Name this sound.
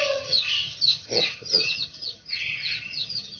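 rooster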